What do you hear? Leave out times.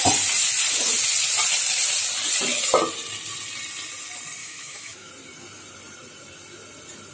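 Brinjal and vegetables sizzling as they fry in oil in a wok, with a steel spatula scraping and knocking against the pan a few times as it stirs.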